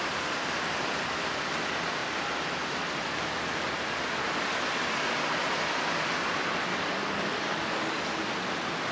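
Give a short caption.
Steady outdoor rush of road traffic and wind, even and unbroken throughout.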